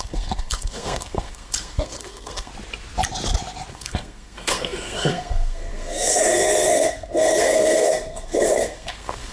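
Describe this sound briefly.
Close-miked mouth sounds of a man drinking and licking milkshake from a plastic cup: many wet smacks and clicks of lips and tongue, with his tongue licking inside the cup.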